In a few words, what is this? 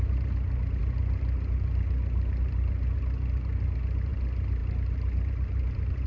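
tractor engine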